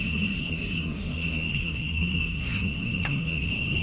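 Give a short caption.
An insect trilling one steady high note without a break, over a low rumble.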